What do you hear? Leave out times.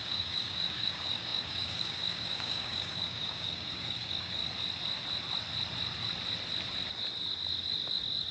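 Night insects, crickets by the sound of it, chirping in a steady high-pitched trill that carries on without a break.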